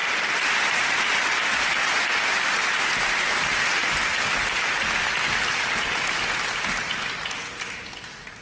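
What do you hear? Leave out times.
Audience applause for a choir.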